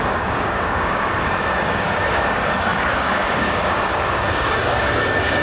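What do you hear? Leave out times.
Boeing 747-400 freighter's four jet engines during landing: a loud, steady jet noise with a high whine that slowly falls in pitch, running on through touchdown and rollout.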